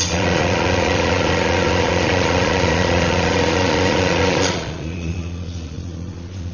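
A café coffee machine's motor runs for about four and a half seconds, a steady buzzing hum with a hiss, starting and stopping abruptly.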